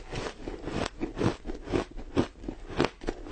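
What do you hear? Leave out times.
Frozen shaved ice coated in matcha and milk powder being bitten and chewed up close.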